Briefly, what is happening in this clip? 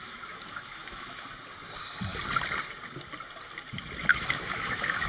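Scuba breathing heard underwater.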